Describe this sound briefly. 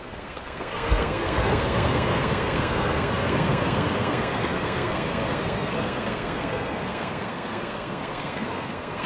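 Gentle surf.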